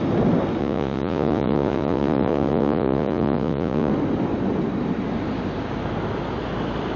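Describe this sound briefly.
Steady wind rushing over a microphone held out of a moving car's window, mixed with the car's road noise.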